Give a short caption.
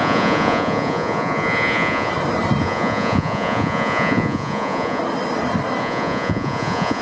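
Lockheed Super Constellation's four Wright R-3350 radial piston engines droning steadily as the airliner comes in on final approach with its landing gear down.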